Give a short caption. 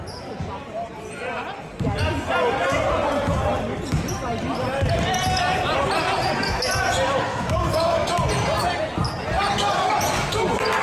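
A basketball bouncing on a hardwood gym floor amid continuous spectator chatter and calls, echoing in a large gymnasium.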